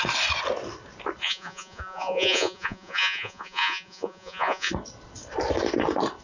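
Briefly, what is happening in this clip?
Close-up eating sounds: spicy ramyeon broth slurped from a spoon, with chewing and mouth noises coming in short, irregular bursts.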